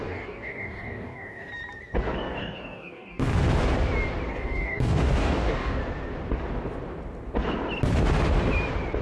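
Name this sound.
fireworks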